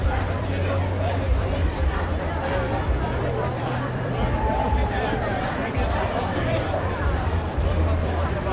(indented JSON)
{
  "title": "Dorotheenstraße, Berlin, Deutschland - climate justice",
  "date": "2021-09-24 13:57:00",
  "description": "24th of september climate march",
  "latitude": "52.52",
  "longitude": "13.38",
  "altitude": "47",
  "timezone": "Europe/Berlin"
}